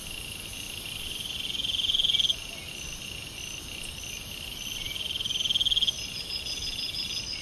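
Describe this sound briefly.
Night insect chorus.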